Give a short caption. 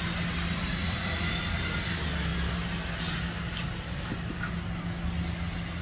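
A truck engine idling steadily, a constant low hum with rumble beneath it, over general street noise. There are two short knocks in the latter half.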